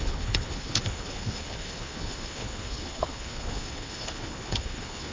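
About half a dozen sharp clicks at irregular intervals over a steady hiss, the loudest about four and a half seconds in: a metal hex key tapping and pushing into the release holes of a VDO CDR 2005 car radio's plastic faceplate.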